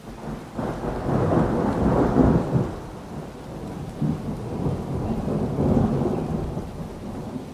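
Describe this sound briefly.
A long roll of thunder over falling rain.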